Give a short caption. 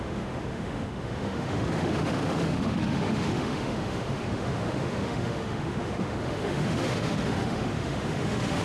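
Sea waves and wind on open water around a small inflatable rowing dinghy as it is rowed.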